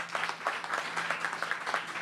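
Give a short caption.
A crowd applauding, a dense patter of hand claps that goes on without a break.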